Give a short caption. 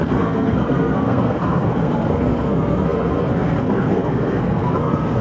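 Police car siren wailing.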